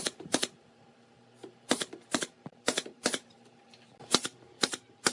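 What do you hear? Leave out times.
Pneumatic brad nailer firing into pine slats.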